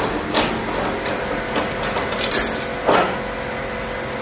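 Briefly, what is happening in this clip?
Steel wrenches clinking and knocking against the wheel nut and arbor of a tile bullnose machine as the wheel is loosened for a wheel change: a series of sharp metallic knocks.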